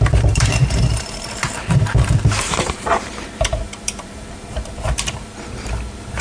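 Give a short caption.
Scattered clicks, knocks and rattles of plastic and thin sheet metal as a GM Delco car radio's plastic faceplate is worked off its metal chassis.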